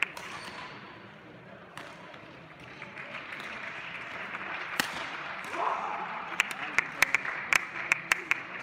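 Badminton in a sports hall: sharp racket strikes on the shuttlecock during a rally, over voices echoing in the hall, with a quick run of sharp smacks in the last few seconds.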